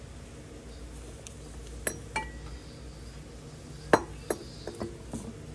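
Glass jars clinking against each other as they are picked up and moved on a shelf. A couple of light clinks come about two seconds in, the loudest a little after four seconds, then several softer ones, over a steady low background hum.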